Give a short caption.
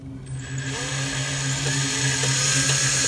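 A power driver spinning a bolt out of the plate under the engine.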